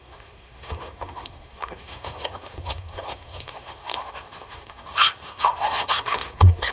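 Gloved hands working the wire spring locking ring off a front-load washer's rubber door seal: rubbing and scraping on the rubber with small scattered clicks from the metal ring. One thump comes about two-thirds of the way through.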